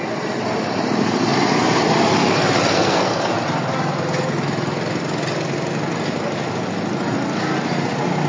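Small motorcycle engine running in the street, growing louder as it passes close about one and a half seconds in, then running on more steadily.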